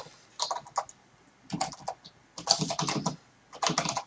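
Typing on a computer keyboard, in several short runs of keystrokes with brief pauses between them.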